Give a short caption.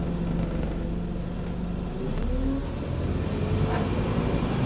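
Scania OmniCity N230UD double-decker bus heard from inside the passenger saloon: the diesel engine runs steadily.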